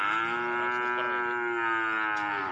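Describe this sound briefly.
A yearling calf mooing.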